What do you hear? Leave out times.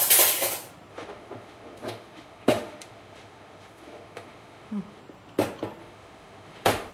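Tableware and eating sounds: a few sharp clicks and knocks of a plate being handled.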